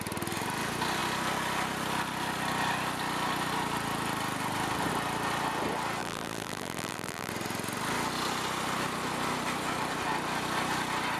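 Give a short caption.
Small single-engine riding lawn tractor running steadily while being driven, its engine note continuous throughout.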